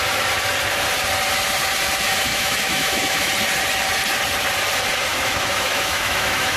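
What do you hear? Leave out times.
A 2007 GMC Denali's engine idling steadily.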